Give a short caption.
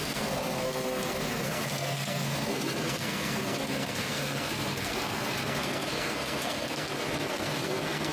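N-gauge model train running along the layout track: a steady rushing rattle of small wheels on rail with a faint hum from the locomotive's small electric motor.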